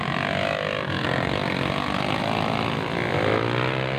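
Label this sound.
motorcycle engine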